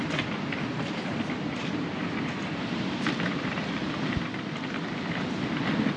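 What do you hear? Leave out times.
City ambience: a steady low rumble with many small clicks and rattles scattered through it, like a train or heavy traffic running.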